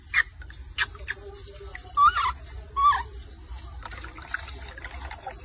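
Water poured from a scoop over a baby macaque in a plastic bucket, trickling and splashing. The baby gives two short whimpering cries about one and a half and two and a half seconds in.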